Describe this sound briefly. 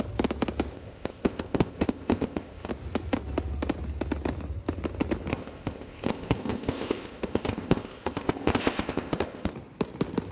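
Aerial fireworks going off in a dense barrage.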